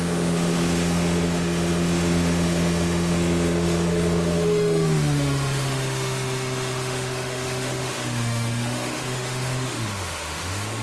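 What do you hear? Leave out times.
A small boat's motor running steadily at speed.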